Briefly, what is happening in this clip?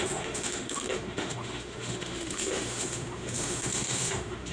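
Close-miked crunching of raw, uncooked Dinurado white rice being chewed.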